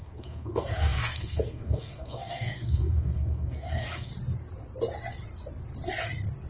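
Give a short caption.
A bare hand mixing chopped onions and crushed flattened rice (poha) with spices in a stainless steel bowl: irregular soft rustles and light scrapes of the ingredients against the bowl.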